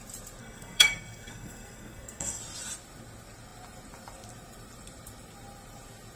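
A pot of water at a rolling boil, bubbling steadily, while a slotted metal skimmer lifts dumplings out. There is a sharp clink about a second in and a short, softer noise around two and a half seconds in.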